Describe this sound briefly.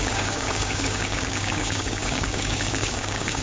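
Chicken and vegetables simmering in sauce in a pan: a steady bubbling with small scattered pops.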